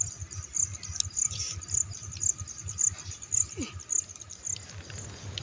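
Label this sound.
insect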